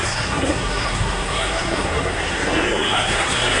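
Domestic fancy pigeons (Borderwale kabutar) in a wire loft cage giving a few soft, low coos, one under a second in and another near three seconds.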